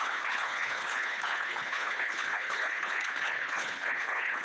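Congregation applauding, a dense, steady clapping.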